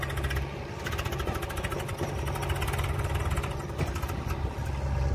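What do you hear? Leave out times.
Diesel engines of a JCB 3DX backhoe loader and a Swaraj 744 FE tractor running, the note shifting as the backhoe digs and loads soil.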